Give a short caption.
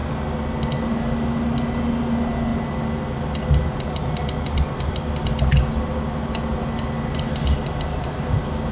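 Computer mouse and keyboard clicking in several quick runs of rapid clicks, with single clicks between them, over a faint steady hum.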